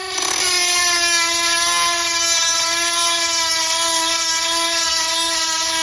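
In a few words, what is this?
rotary grinder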